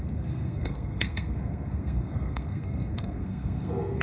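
A few light clicks and taps as chopped papaya is put into a glass bowl of custard, over a low steady hum.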